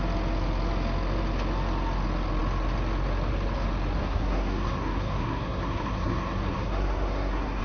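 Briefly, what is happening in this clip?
Komatsu D20P crawler bulldozer's diesel engine running steadily as it works.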